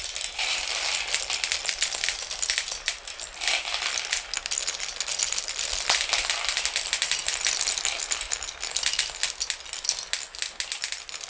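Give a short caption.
Many marbles rolling and clicking along a wooden marble run's spiral track, a dense rattle of marbles knocking against the plywood and each other.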